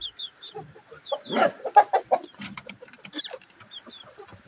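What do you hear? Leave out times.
Aseel chickens clucking off and on, with quick, high chirps in between.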